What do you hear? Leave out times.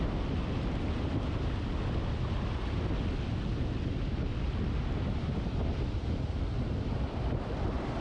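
Ocean surf breaking and washing around the angler's legs, with wind buffeting the microphone: a loud, steady rush of noise, heaviest in the low end.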